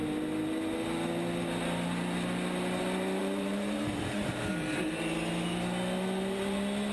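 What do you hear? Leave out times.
Porsche 911 race car's flat-six engine heard from inside the cockpit at racing speed, revving up through the gears and dropping in pitch on each shift and under braking for the corners.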